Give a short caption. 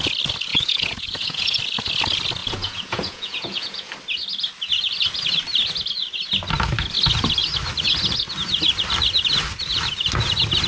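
Baby chicks peeping continuously, many high peeps overlapping, with scratching and rustling in wood shavings.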